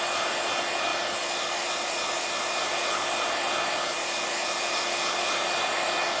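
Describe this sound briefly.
Handheld iTeraCare wand running, its fan blowing warm air in a steady rush with a constant whine.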